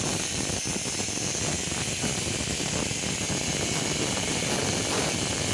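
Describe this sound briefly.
Angle grinder with a cutting disc running and cutting through the metal of a tractor mudguard: a loud, continuous grinding whine that shifts slightly as the disc bites.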